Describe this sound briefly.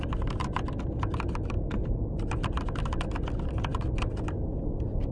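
Computer keyboard typing.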